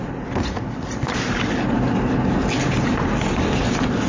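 Pages of a picture book being turned and handled: a few soft paper rustles and light taps, with a low steady hum coming in about a second in.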